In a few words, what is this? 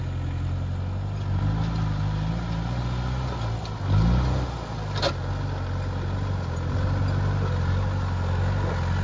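engine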